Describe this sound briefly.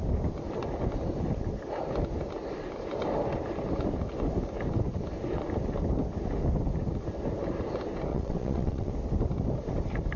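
Wind buffeting the microphone of a camera on a moving mountain bike, over the steady rumble of tyres rolling on a wet, rough dirt track, with small knocks from the bike.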